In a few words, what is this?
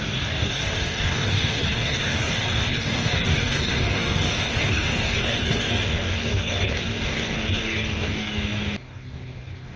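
motorcycle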